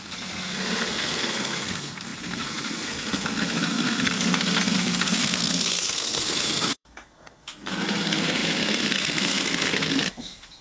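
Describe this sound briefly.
Model J50 tank locomotive running on a model railway: the small electric motor buzzes and the wheels clatter on the track. The sound cuts off abruptly several times.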